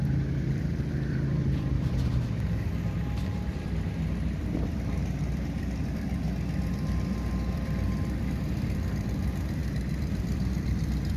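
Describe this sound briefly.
Motorboat engines running steadily in a low drone, mixed with wind and water noise.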